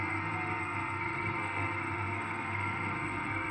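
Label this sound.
drone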